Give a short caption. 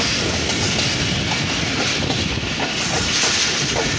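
Pakistan Railways passenger train running steadily, heard from an open coach doorway: a continuous rumble and rush of air with the wheels clattering in quick, uneven clicks over the track.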